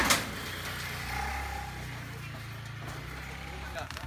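A motor vehicle's engine running with a steady low rumble, after a single sharp knock about a quarter second in.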